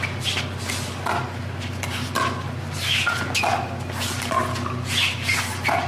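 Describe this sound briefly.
A long pickleball rally.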